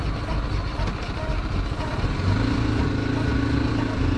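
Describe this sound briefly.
BMW G 310 GS's single-cylinder engine running as the motorcycle rides along a dirt track.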